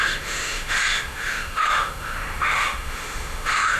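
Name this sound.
breathing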